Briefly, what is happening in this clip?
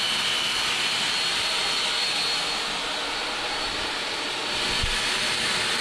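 Benchtop table saw running at full speed with a steady high whine while a long cap strip is fed past the blade to cut a shallow groove along it.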